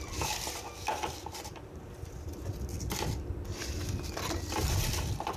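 Kitchen items being handled on a countertop: scattered light knocks and clicks, one sharp click about a second in, and a louder spell of rustling and handling about four and a half seconds in.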